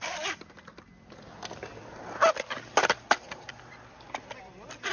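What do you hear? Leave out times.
Skateboards on concrete: urethane wheels rolling with a steady low rumble, broken by a dozen or so sharp clacks of boards striking the ground.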